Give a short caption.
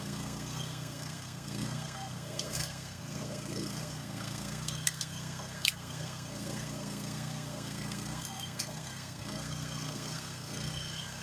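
Groundhog KH14G mini excavator's engine running steadily while the boom works, with a scattering of sharp clinks and knocks from the attachment among the brush.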